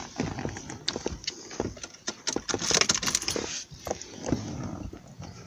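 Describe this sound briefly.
Amur tigers growling and snarling close by, mixed with many sharp clicks.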